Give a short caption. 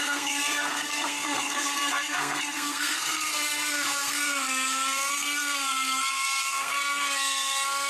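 Chicago Electric oscillating multi-tool with a carbide tile and masonry blade, running continuously as it works at the edge of an old floor tile.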